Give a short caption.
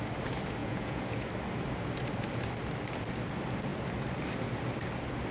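Typing on a laptop keyboard.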